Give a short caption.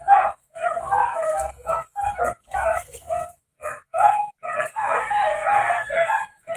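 Dogs barking in quick, irregular bursts.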